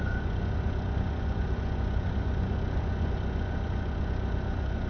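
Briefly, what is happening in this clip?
Moffett truck-mounted forklift engine running steadily.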